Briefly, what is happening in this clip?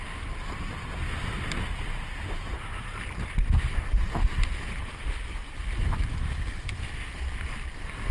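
Water rushing and spraying under a kiteboard planing across the sea, with wind buffeting the camera's microphone as a steady hiss and rumble.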